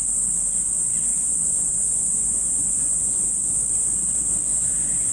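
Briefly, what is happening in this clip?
Steady, loud, high-pitched drone of insects calling continuously.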